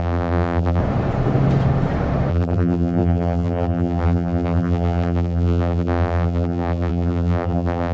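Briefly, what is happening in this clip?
Low-floor Volvo AC bus running on the highway, heard from inside at the front: a steady diesel engine hum over road and tyre noise.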